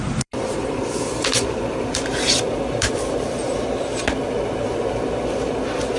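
A handful of sharp, separate clicks, most of them in the first half, over a steady low room hum. The sound cuts out briefly under half a second in.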